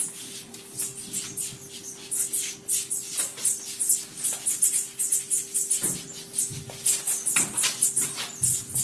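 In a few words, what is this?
grooming brush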